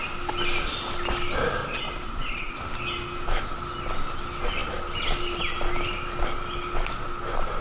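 Several songbirds chirping and trilling, with scattered footsteps of a hiker walking the trail.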